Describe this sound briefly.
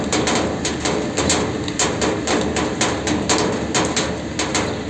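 Steady rain on a sheet-metal roof: a dense patter of countless drops tapping the metal and the standing water on it.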